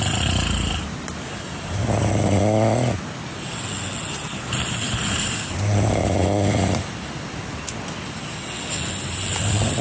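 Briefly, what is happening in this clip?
Two people snoring in turn.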